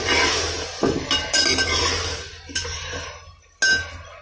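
Metal ladle stirring potatoes and masala in a metal cooking pot, clinking against the pot several times, with the sharpest clink near the end.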